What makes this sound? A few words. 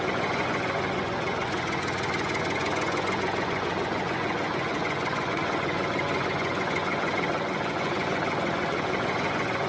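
engine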